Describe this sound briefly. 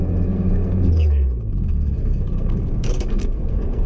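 Rally car engine heard from inside the cabin as the car slows on a snowy road.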